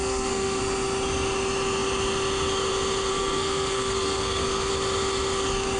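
Vacuum motor running steadily: a constant hum on one unchanging tone over a hiss of rushing air.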